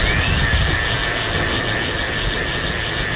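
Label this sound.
wind noise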